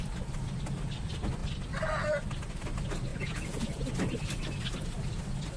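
A chicken gives one short call about two seconds in, over a low steady hum. Faint pecking ticks follow as the birds eat dragonfruit.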